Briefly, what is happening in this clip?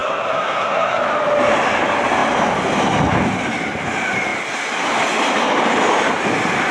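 Freight wagons running past at speed: a steady rush and clatter of wheels on the rails.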